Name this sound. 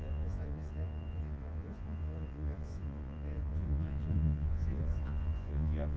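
reversing alarm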